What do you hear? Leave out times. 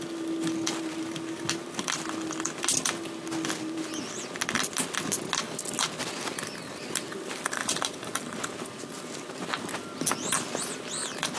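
Small metal parts clicking and tapping as brushless motors and screws are handled and fitted into a machined aluminium block: scattered sharp clicks.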